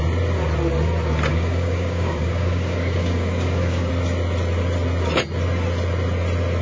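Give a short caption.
Hitachi excavator's diesel engine running steadily.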